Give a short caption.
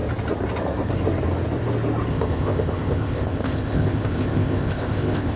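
Open safari vehicle driving over a rough dirt track: a steady engine drone under constant rattling of the body and fittings.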